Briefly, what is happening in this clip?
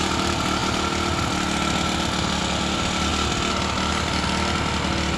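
Small engine-driven walk-behind soil compactor running steadily, its engine droning under a rapid vibrating pound as it packs down loose dirt.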